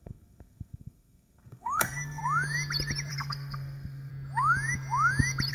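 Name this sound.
toy speaker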